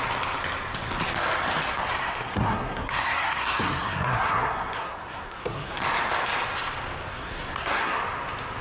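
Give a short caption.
Ice hockey stick-and-puck session: skate blades scrape on the ice in swelling, fading strokes, while sticks click sharply on pucks. Pucks thud against the boards now and then.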